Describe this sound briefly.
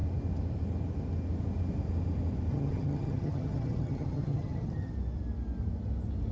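Jet airliner cabin during taxi: steady low rumble of the engines and the airframe rolling.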